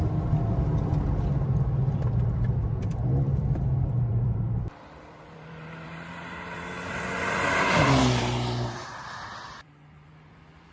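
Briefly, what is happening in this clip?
Mercedes-AMG A35's turbocharged four-cylinder engine accelerating hard through the gears, heard from inside the cabin, its note climbing and dropping at each upshift.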